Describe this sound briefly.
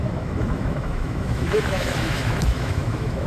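A vehicle driving along a mountain road: a steady low rumble of engine and tyres.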